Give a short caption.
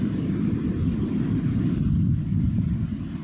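Wind buffeting the camera microphone: a loud, steady low rumble with a fainter hiss above it.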